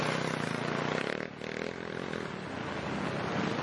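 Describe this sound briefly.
Dirt bike engines revving and rising and falling in pitch as the bikes pass.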